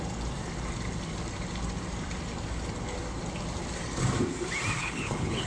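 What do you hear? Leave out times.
Steady rush of water from a pool's spill-over water feature.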